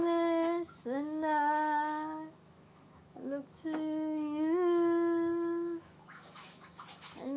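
Unaccompanied voice singing four long held notes, each one to two seconds long, with short pauses and breaths between them.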